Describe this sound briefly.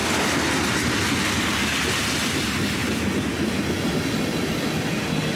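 Freight cars of a passing BNSF freight train rolling by close to the track, a steady loud noise of steel wheels running on the rails.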